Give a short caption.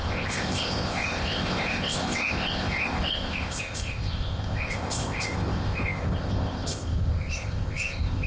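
Birds chirping in short, repeated notes over a steady low hum.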